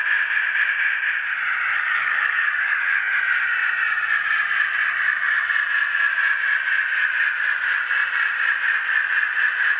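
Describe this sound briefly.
The onboard sound decoder of an Athearn N scale 4-6-6-4 Challenger steam locomotive plays steady, hissing steam running sounds through the model's tiny speaker, which leaves the sound thin and mid-pitched.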